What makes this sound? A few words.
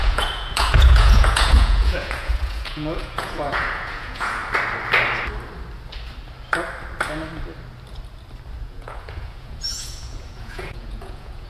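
table tennis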